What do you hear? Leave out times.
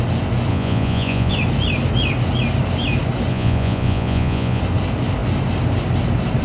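A cat lapping milk from a paper cup, a soft rubbing sound under a steady low rumble. Short runs of quick high bird chirps come and go several times.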